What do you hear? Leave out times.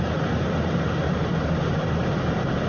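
Steady road and engine noise inside a car's cabin as it drives on a snowy, slushy road. The noise gets gradually quieter as the car slows toward a stop.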